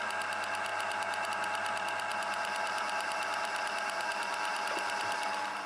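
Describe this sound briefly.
Homemade metal lathe running steadily under power, its motor and gear train giving a constant mechanical whir with several steady tones.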